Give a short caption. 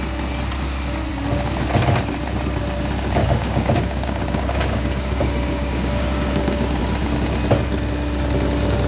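Diesel engine of a compact loader running steadily.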